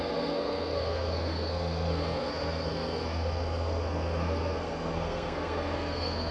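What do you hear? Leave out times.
A car engine running steadily with a low hum.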